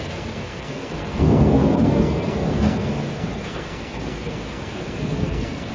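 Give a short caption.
Thunder rumbling over steady rain.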